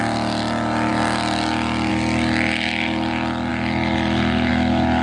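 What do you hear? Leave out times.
Powerboat's built 496 cubic inch big-block Chevy V8 running hard at speed as the boat pulls away across the water. A steady engine note that grows duller as it moves off.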